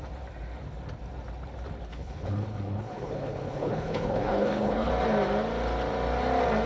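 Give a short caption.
Cammed V8 of a built C6 Corvette with headers and a full Corsa exhaust, heard from inside the cabin while driving.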